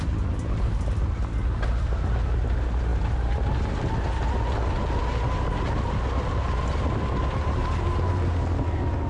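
ATV engine running steadily while riding, with heavy wind noise on the microphone. The engine note climbs slightly about three and a half seconds in.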